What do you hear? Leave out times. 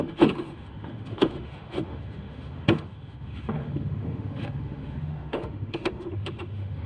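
Hard plastic air filter housing of a Mahindra Bolero being pushed and worked onto its intake hose by hand: irregular clicks, knocks and scrapes of plastic, a few of them sharp and loud.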